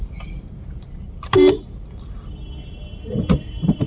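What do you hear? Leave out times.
Car cabin at low speed: steady engine and road rumble.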